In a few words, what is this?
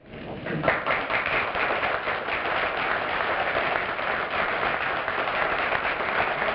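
applause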